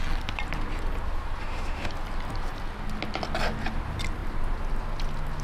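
Wooden spoon scooping stew out of a baked bread pot and setting it onto a ceramic plate: scattered light clicks, with a brief scraping noise a little past halfway.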